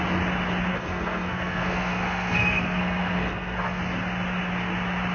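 Steady radio static hiss with a constant low hum, the sound of an open space-to-ground radio channel, broken once by a short high beep about two seconds in.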